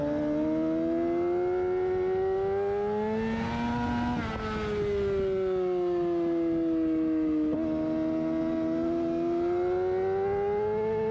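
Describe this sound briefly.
Yamaha YZF-R6's inline-four engine through a LeoVince full-system exhaust, ridden hard on a track. The engine note climbs steadily under acceleration and drops sharply at each quickshifter upshift. Several times it falls away under braking before climbing again.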